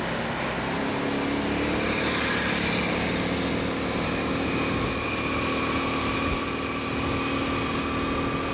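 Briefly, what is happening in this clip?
Small motor scooter engine running steadily while riding, its pitch shifting a few times as the speed changes.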